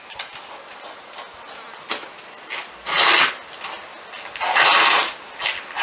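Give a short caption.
Soccer ball kicked again and again at a dog that blocks it with her head.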